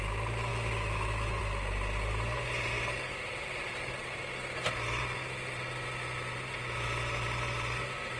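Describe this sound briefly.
JCB 3DX backhoe loader's diesel engine running as the machine climbs and pushes over a soil pile, the engine note rising and falling with the load.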